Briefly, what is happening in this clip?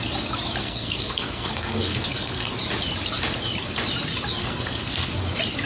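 Water trickling steadily in a small irrigation ditch.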